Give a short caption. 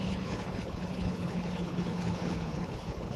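Running noise of an Indian Railways passenger train heard from an open coach door: a steady rumble of wheels on the track mixed with wind, starting suddenly.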